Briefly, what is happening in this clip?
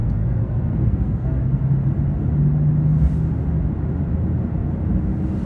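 Cabin sound of a JR West W7 series Shinkansen pulling out of the station: a steady low rumble of the running gear.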